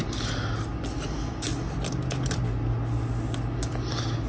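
Baseball trading cards being handled by hand: a few light clicks and slides of card stock as the cards are flipped through, over a faint steady low hum.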